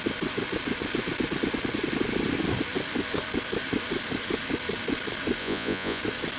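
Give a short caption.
3D printer's stepper motors buzzing and whirring in a fast, even rhythm as the print head shuttles back and forth laying down yellow filament lines for a flat support layer.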